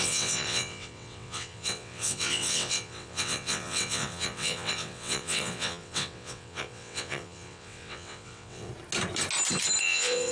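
Socket ratchet clicking in runs of rapid strokes as it unscrews a tie rod whose threads are held only by thread-locker (Loctite). Near the end comes a louder metallic clatter that rings briefly.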